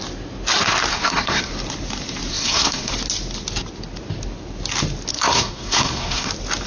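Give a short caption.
Hands handling and taking apart the metal chassis, circuit board and hook-switch bracket of a rotary dial telephone.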